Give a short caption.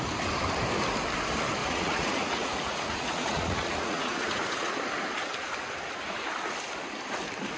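Small surf breaking and washing up a sandy beach at the water's edge, the hiss of each wave swelling and fading.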